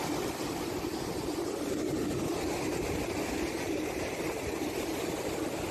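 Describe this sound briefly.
Surf breaking and washing up on a sandy beach, with wind buffeting the microphone.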